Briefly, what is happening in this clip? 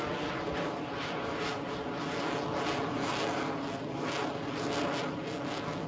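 Lockheed Martin F-22 Raptor's twin afterburning turbofans running at high power as the fighter passes low and manoeuvres. The jet noise is loud and continuous, with a whooshing tone that sweeps down and up as the aircraft passes.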